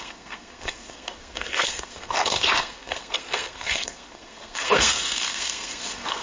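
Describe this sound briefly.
Plastic packaging and bubble wrap rustling and crinkling as hands unpack a box, in irregular bursts with a few sharp clicks and quiet gaps between.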